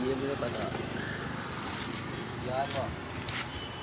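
A steady low mechanical hum, like a running motor or traffic, with a brief faint voice at the start and another about three seconds in.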